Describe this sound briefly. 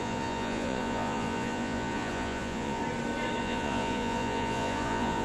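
Steady mechanical hum of a stationary air-conditioned passenger train's coaches, a low drone with several high, even whines over a wash of noise, unchanging throughout.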